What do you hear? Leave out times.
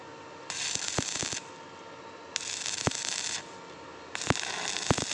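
Stick (arc) welding with a coated rod on thin-wall square steel tube.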